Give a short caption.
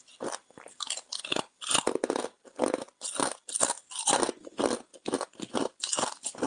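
Crushed ice being chewed.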